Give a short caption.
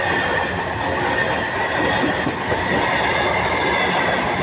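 Freight train of BOBYN hopper wagons rolling past at close range: a steady rumble of steel wheels on rail, with a high, wavering squeal from the wheels.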